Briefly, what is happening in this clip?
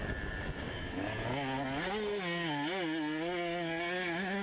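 KTM 150 SX two-stroke single-cylinder motocross bike engine heard close up from on the bike, its pitch rising and falling again and again as the throttle is worked through sand corners and straights.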